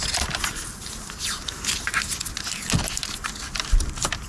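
Electrical tape being pulled off its roll and wrapped around a bundle of wires: scattered crackles of tape peeling, with a few sharp clicks and knocks, the loudest about three seconds in.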